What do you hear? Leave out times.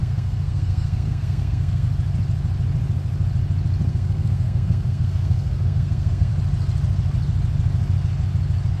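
Steady low engine rumble.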